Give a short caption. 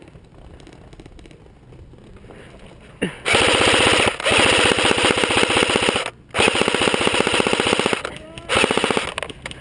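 Airsoft rifle firing on full auto in rapid bursts.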